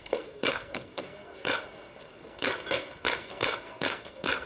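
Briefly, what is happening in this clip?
Paintball markers firing: sharp pops in irregular volleys, some in quick doubles and triples, with short gaps between.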